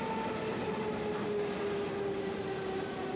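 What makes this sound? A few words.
electric train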